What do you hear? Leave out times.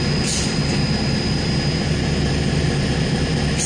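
Wide belt sander for metal running steadily.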